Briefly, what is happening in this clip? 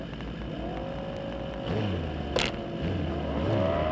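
Kawasaki ZX-10R inline-four superbike engine heard onboard: a quieter rumble with a few quick throttle blips.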